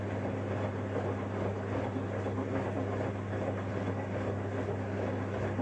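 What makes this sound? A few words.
washing machine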